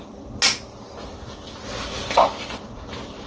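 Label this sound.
pocketknife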